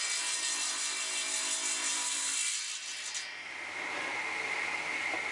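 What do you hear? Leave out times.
Belt grinder running over a surface-grinder table, its abrasive belt sanding a block of grenadilla (African blackwood) flat: a loud steady hiss with a constant motor whine.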